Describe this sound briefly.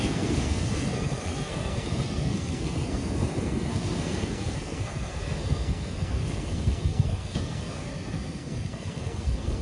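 Ocean surf washing onto a sandy beach.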